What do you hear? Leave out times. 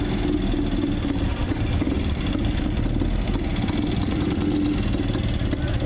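1962 MGA's four-cylinder engine running at low revs as the car drives slowly past and pulls away, a steady engine note.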